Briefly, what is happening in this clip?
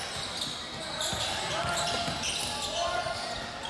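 Basketball game on a hardwood gym floor: the ball bouncing and players' voices calling out, echoing in the hall.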